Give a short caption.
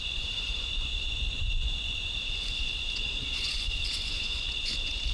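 Crickets trilling in a steady high chorus, over low rustling and handling noise.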